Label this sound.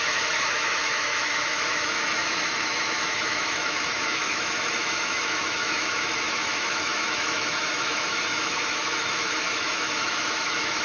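hot-air blower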